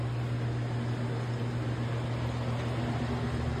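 Steady low hum with an even hiss underneath: room background noise.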